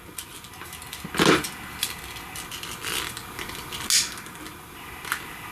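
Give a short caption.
Small metal, glass and wooden parts of a handmade birch oil lantern clinking and knocking as it is put together.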